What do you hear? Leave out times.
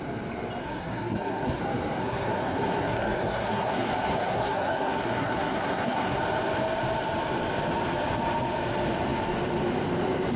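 JR Keiyō Line electric commuter train pulling out of the station and accelerating past.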